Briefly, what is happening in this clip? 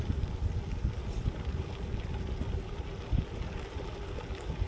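Wind buffeting the microphone of a gravel bike's action camera while riding at speed, a steady low rumble with a faint, even hum from the bike rolling underneath.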